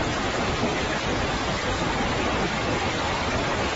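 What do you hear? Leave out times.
Heavy hail pelting roofs and ground: a loud, dense, unbroken hiss.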